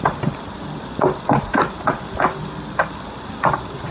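Blue fluffy slime, made from white glue and shaving foam, pressed and poked with the fingers. It gives off a series of small pops, about eight or nine, at an uneven pace.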